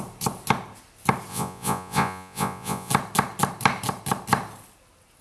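Kitchen knife slicing an onion on a thick round wooden chopping board, the blade knocking against the wood in an even rhythm of about four strokes a second. The chopping stops about four and a half seconds in.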